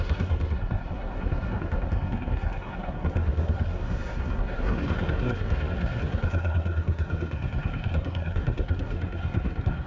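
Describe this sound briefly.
Fishing boat's engine running steadily, a fast even throb with a thin steady tone above it.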